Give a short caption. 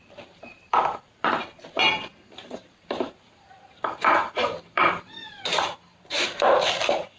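Kitchen knife chopping taro stalks on a wooden cutting board.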